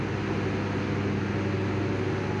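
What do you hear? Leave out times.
Steady, loud diesel drone of a passenger train standing at the platform, its engines idling.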